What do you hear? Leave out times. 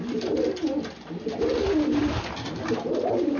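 A loft full of domestic fancy pigeons cooing, many low, overlapping coos that keep going without a break, with scattered knocks and scuffles from the birds.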